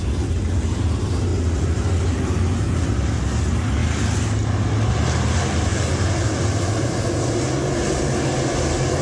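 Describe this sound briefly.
Dirt late model race cars' V8 engines running hard around the track in a continuous loud drone.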